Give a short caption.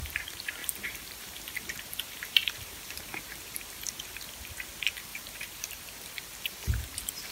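Domestic kitten eating cat food from a bowl: faint, irregular chewing and mouth clicks throughout, with a few soft low thumps.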